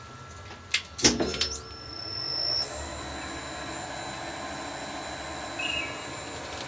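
Elevator traction machine: a sharp clack about half a second in, then the machine running with a steady hum and a thin high whine that swells over about a second and then holds level.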